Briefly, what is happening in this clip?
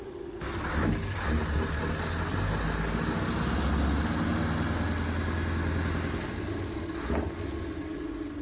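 Scania Longline truck's engine running hard through its exhaust stacks, its pitch rising and falling as it accelerates and changes gear, over steady road and tyre noise.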